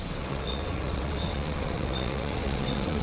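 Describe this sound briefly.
Volvo ALX400 double-decker bus heard from inside the passenger saloon on the move: steady engine and road rumble.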